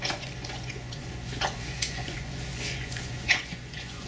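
A steady low hum with a few faint, scattered clicks and taps.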